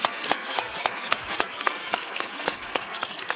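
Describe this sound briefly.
Audience applauding.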